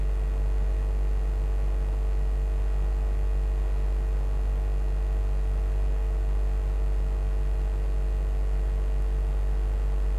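Steady low electrical-sounding hum with a faint hiss and a few faint steady tones above it, unchanging throughout.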